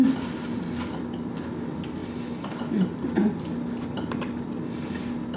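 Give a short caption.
Close-up eating sounds: a fork scraping and clicking in a takeout burrito bowl, with chewing and lip smacks.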